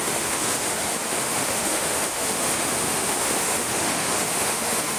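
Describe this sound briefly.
Heavy rain pouring onto a flooded street, a steady, dense hiss of rain striking standing water and pavement.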